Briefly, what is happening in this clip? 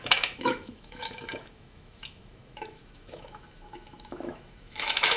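Drinking from a tall glass of ice.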